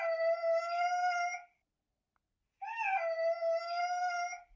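Domestic cat meowing twice: two long meows, each with a short rise in pitch at the start and then held level, about a second apart.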